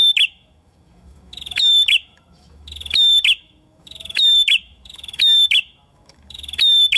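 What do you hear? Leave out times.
Ashy tailorbird (prenjak kepala merah) calling.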